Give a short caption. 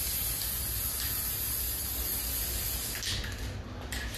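Aerosol spray paint can hissing in long bursts.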